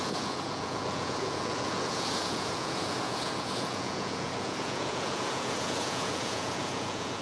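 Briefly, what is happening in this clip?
Steady rush of water along the hull and wind on the microphone as a dive boat cruises over open sea, with the boat's engine humming underneath.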